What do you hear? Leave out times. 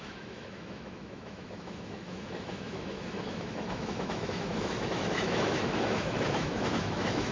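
Freight train of covered hopper cars rolling past, its wheels clicking over rail joints over a steady rumble.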